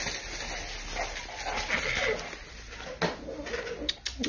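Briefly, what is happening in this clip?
33-day-old Lycan Shepherd puppies whimpering and scrabbling in shredded-paper bedding.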